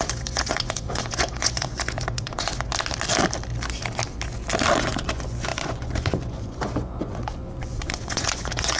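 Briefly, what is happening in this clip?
Trading card pack wrappers being torn open and crinkled in irregular bursts, one after another.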